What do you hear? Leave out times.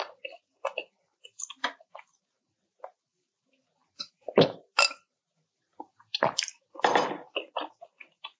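Close-miked eating of balut (boiled fertilised duck egg).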